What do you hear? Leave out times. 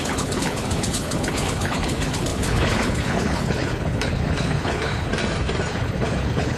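Dubbed-in freight train sound: railcars rolling past at a steady pace, wheels clicking rapidly over rail joints above a continuous rumble.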